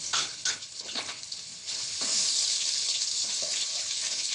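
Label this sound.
frying onion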